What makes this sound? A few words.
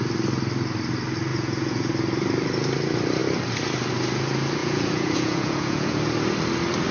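engine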